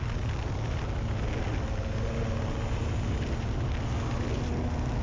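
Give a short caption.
Dirt bike engine running under way on a dirt trail. Its pitch slowly climbs and falls as the throttle changes.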